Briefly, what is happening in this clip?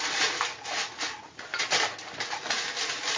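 Makeup brushes and product bottles clattering and rustling as they are rummaged through in a makeup trolley.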